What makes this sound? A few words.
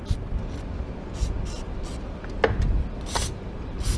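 aerosol spray can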